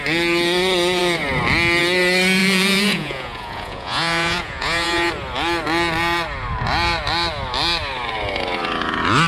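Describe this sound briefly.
The small two-stroke gas engine of a Rovan 1/5-scale RC truck being driven on dirt, revving up and down over and over, its pitch climbing and dropping with each burst of throttle.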